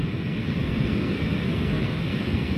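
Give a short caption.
Steady sea surf and wind noise, an even rushing with no distinct wave crashes.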